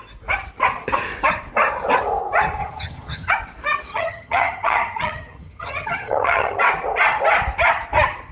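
Young German Shepherd puppies yipping and barking as they play, a quick run of short, high-pitched calls with a couple of brief pauses.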